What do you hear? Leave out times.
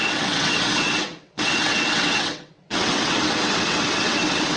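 Electric blender grinding a wet spice paste of shallots, garlic, red chilli and tomato with oil, run in three bursts.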